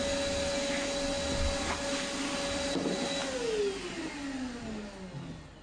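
Shop vacuum running steadily with a constant whine as its hose sucks up sawdust, then switched off about three and a half seconds in, its motor whine falling in pitch as it spins down.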